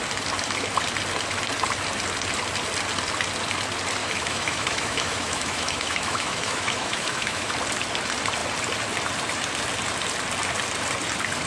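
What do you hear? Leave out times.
Steady rain falling on garden plants and ground, with many individual drops heard as fine ticks close by.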